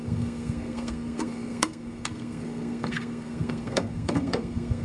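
Scattered sharp clicks and light knocks of hard plastic PVC pipe fittings being handled and fitted together, over a steady low hum.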